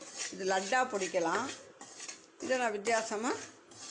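Metal spatula scraping and stirring crumbly wheat flour in a steel kadai, the metal rubbing on metal giving two pitched squealing scrapes, one about half a second in and another near three seconds in.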